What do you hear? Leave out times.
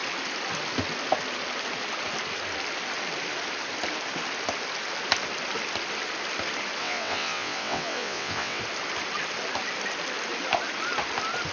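Steady rushing noise like flowing water, with occasional sharp clacks of stones knocking together as they are handled and set into wire gabion baskets.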